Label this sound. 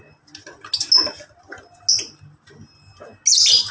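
lovebird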